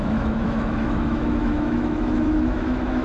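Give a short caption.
An electric train runs on the line alongside.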